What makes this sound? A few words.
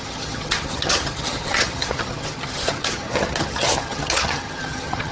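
food pouch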